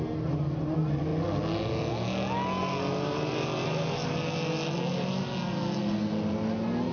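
Several off-road race pickup trucks' engines running together as the pack moves off slowly, their pitches rising and falling independently. A brief high glide is heard about two and a half seconds in.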